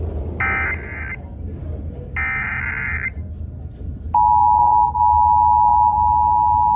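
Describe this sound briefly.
Emergency Alert System signal through a small portable radio's speaker. It opens with a few short, shrill data bursts.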